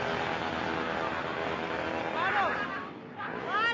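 Several motorcycle engines running and revving as a convoy passes, with people's loud shouts rising and falling about two and a half seconds in and again near the end.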